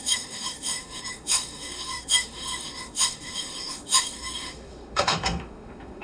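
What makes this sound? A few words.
frying pan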